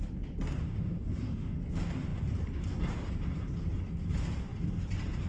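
Funicular tramway car running down its inclined track: a steady low rumble from the car and its wheels on the rails.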